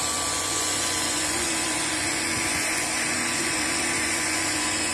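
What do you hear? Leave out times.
Creality Ender 3 Pro 3D printer running a print: steady whir of its cooling fans with the whine of the stepper motors as the print head moves.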